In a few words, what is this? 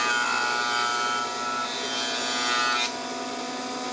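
wood planer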